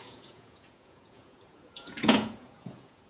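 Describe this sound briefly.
Oily marinated chicken pieces sliding wet out of a steel bowl and dropping into an earthenware handi pot, with squelching as they are pushed down by hand.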